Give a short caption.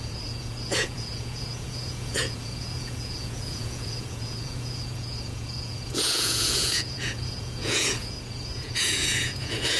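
A woman crying quietly.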